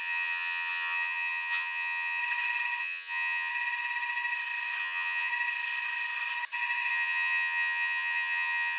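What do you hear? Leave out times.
A turning tool cutting a black cherry bowl on a running wood lathe: a steady high whine with a hiss of shavings.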